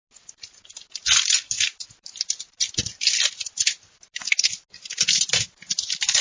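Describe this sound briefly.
Soft, water-soaked bars of soap being squeezed and crumbled by hand.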